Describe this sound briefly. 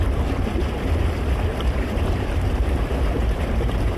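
Shallow rocky stream trickling and burbling steadily over stones.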